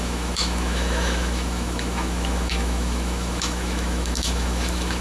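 Cooked king crab leg shell being pried and cracked apart by hand: a handful of sharp clicks spread across a few seconds, the loudest about half a second in.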